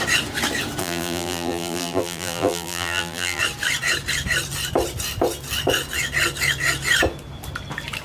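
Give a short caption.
Steel knife blade, forged from leaf-spring steel, being sharpened by hand on a wet sharpening stone.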